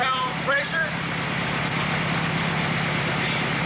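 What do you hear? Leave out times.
Dune buggy's 1500-series aluminium engine running steadily at a constant speed, which its builder claims is burning hydrogen gas made from water in a water fuel cell. Indistinct voices talk over it at intervals.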